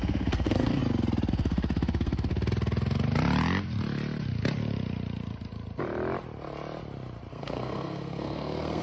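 Yamaha YZ450F dirt bike's single-cylinder four-stroke engine revving hard as the bike accelerates away, its pitch climbing and dropping back at each gear change about three and a half, four and a half and five and a half seconds in, while the rider lifts the front wheel in a wheelie. The engine grows somewhat fainter as the bike pulls away, then rises again near the end.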